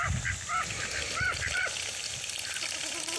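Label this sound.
fowl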